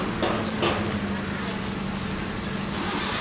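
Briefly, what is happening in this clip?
Street noise: a steady low motor hum, like a vehicle idling.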